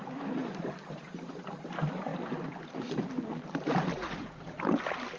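Water splashing and lapping around a canoe being paddled, with scattered knocks and one sharp knock about four and a half seconds in.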